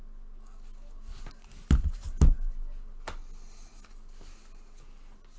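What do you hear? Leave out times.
Trading cards and packs being handled on a table.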